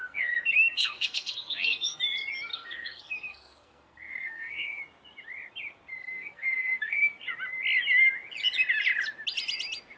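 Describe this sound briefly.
Male common blackbird singing.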